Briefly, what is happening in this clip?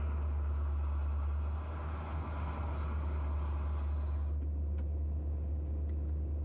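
Steady low hum and rumble of a train locomotive heard from its driving cab.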